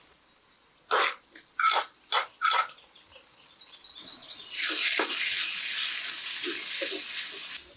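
Chopped onions and ginger-garlic paste frying in oil in a stainless steel wok, a steady sizzle that builds from about halfway through and cuts off suddenly near the end. Before it come four short, sharp sounds about half a second apart.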